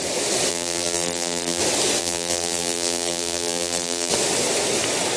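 Steady rush of a small waterfall's strong flow, pouring and churning into white foam just below.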